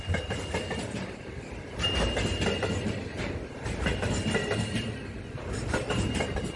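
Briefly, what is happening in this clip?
Container freight train rolling past at close range: steel wheels clattering over the rails.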